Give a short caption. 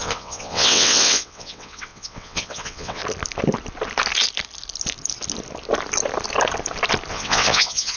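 Close-miked eating sounds: jjajangmyeon black bean noodles being slurped and chewed, with wet, sticky mouth clicks throughout.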